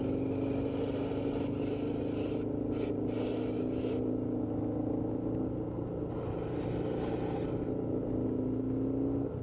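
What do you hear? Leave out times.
Harley-Davidson Springer Softail V-twin engine running while under way, with wind rushing over the microphone.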